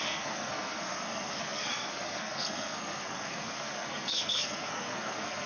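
Steady hiss of rain with galahs giving about five short calls, two of them in quick succession about four seconds in.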